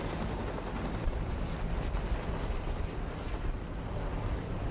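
Military helicopter flying low with its rotor beating in a fast, even rhythm, over the engine noise of military vehicles driving across a dirt field.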